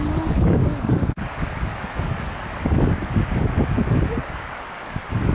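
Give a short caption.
Wind buffeting the camera microphone.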